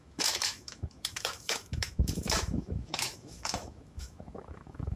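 Footsteps crunching over rubble and litter on a tunnel floor, a run of sharp, irregular crunches and clicks.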